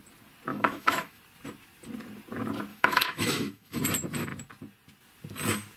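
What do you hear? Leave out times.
Irregular knocks and rubs as a steel pipe section is handled on a wooden bench.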